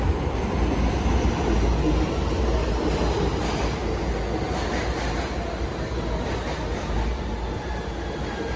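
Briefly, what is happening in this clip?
New York City subway F train pulling into an underground station.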